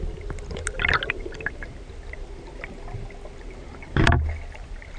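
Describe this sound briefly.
Water splashing and gurgling around a submerged camera as it goes under beside a boat's hull.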